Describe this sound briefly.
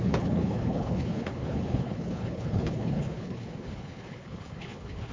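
Thunder from a supercell thunderstorm.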